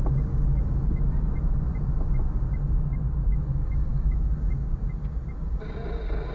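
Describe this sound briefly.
A car's engine and road noise heard from inside the moving cabin.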